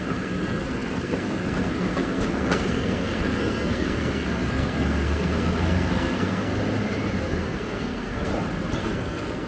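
Street traffic: a motor vehicle's engine running close by, swelling louder around the middle and easing off near the end.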